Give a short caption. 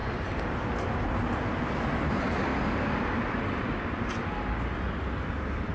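City street traffic noise over a steady low rumble.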